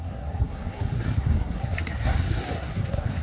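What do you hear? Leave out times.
Wind buffeting the microphone at the seashore, a gusty low rumble over the hiss of small waves on the water.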